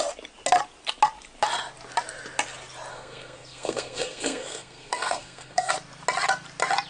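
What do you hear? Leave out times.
A person eating Laba rice from an enamel bowl with a metal spoon: repeated short slurps and chewing noises, with clicks of the spoon against the bowl.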